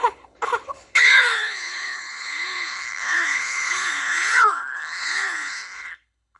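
Infant crying: a few short sobs, then one long cry starting about a second in whose pitch wavers up and down over and over, breaking off near the end.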